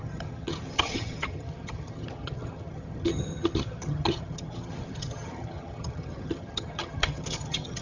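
Close-up eating sounds: irregular small clicks and smacks of chewing, with flatbread being torn by hand, over a steady low hum.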